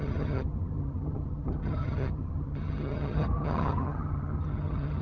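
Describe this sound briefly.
Car interior recorded by a dashcam while driving.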